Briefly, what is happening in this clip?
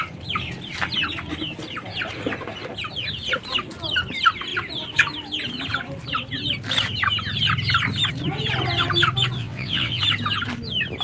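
A flock of young Black Australorp chickens, with a few Rhode Island Reds, cheeping and clucking as they feed. Many short high-pitched calls overlap without a break, and a few sharp knocks are heard.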